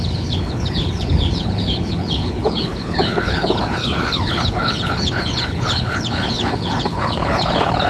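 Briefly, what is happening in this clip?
Chickens calling.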